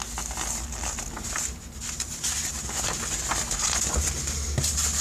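Pages of a paper instruction manual being handled and turned: light rustling with scattered small crackles and ticks.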